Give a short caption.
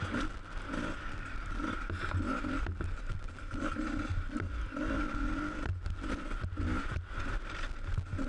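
Off-road motorcycle engine revving up and down as the bike is ridden hard over a rough snowy trail, with frequent sharp knocks and rattles from the bumps and a steady low rumble throughout.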